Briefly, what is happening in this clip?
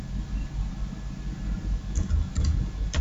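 Computer keyboard keys pressed one at a time, about ten separate clicks at irregular gaps, some in quick pairs, while a word is typed, deleted and retyped, over a faint low hum.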